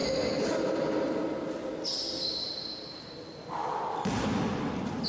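Basketball bouncing on a wooden gym floor amid players' voices and short high squeaks, with the sound echoing in a large hall.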